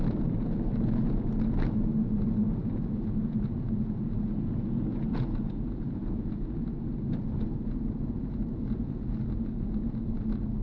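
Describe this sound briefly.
Steady motor-vehicle engine hum and road noise, with a few faint clicks.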